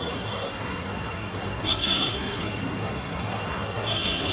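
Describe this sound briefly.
Steady road-traffic noise while waiting at a red light.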